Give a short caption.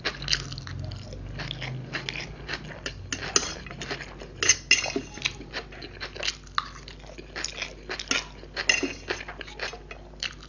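Close-miked eating: a metal fork clinking and scraping on a stainless steel plate as it gathers fried noodles, with chewing between the irregular clinks.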